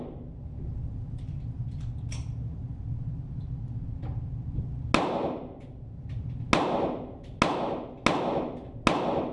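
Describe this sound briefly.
.22 Walther GSP target pistol shots, six in all.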